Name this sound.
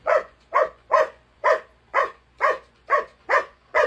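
dog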